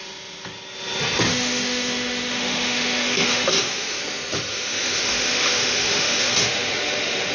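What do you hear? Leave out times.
Small plastic injection moulding machine humming steadily, with repeated sharp metallic clicks and clanks as its steel mould is worked by hand.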